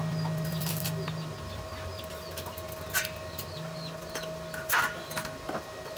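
Handling of a welding helmet, with a couple of knocks; the loudest, sharp knock comes about five seconds in as it is set down on the concrete. Small birds chirp repeatedly in the background over a faint steady hum.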